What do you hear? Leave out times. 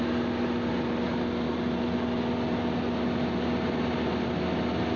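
Cessna Skyhawk II's four-cylinder Lycoming engine and propeller droning steadily in cruise, heard from inside the cabin.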